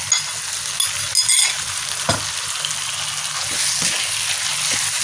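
Raw chicken pieces going into chili spice paste frying in a non-stick wok, with a steady frying sizzle. A few sharp clacks and scrapes of the spatula against the pan come through, the loudest just over half a second in.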